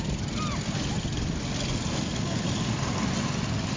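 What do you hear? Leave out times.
Several small go-kart engines running as karts lap the track, a continuous drone that swells and dips a little as they pass.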